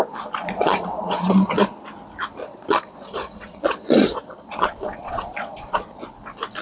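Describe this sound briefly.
Two people chewing and biting into soft brioche bun sandwiches of ham, egg and cheese, picked up close on clip-on microphones: irregular wet mouth clicks and smacks, with no steady rhythm.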